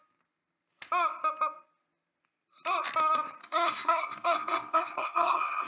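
Rubber chicken squeezed in quick, honking squawks: a short run of about four about a second in, then a longer run of about a dozen that stops abruptly near the end.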